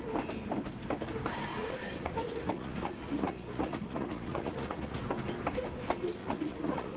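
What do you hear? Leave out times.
Grain-loaded CSX covered hopper cars rolling past, a steady rumble of wheels on rail with a rapid clacking over the rail joints.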